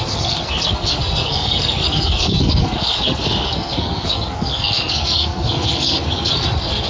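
A flock of small birds chattering, with many short overlapping chirps and tweets. A steady low rumble runs underneath, with a louder low thump about two and a half seconds in.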